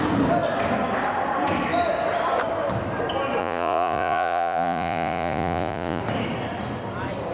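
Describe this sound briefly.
Basketball being dribbled and bounced on a hardwood gym court during live play, amid continuous chatter and calls from spectators and players.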